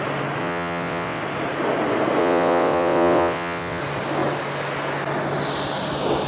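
Pressure washer spraying water onto a car door, rinsing off the pre-wash and the dirt it has lifted: a steady hiss of spray with a steady low hum underneath, louder for a second or so about halfway through.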